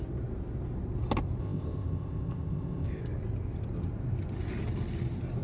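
Car driving along a road, heard from inside the cabin: steady engine and tyre rumble with an occasional click. Near the end the windshield washer and wipers come on, adding a faint hiss and swish over wet glass.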